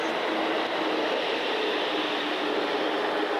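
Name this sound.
air rifle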